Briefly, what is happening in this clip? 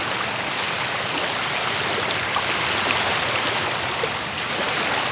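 Small lake waves lapping and splashing steadily against the shore.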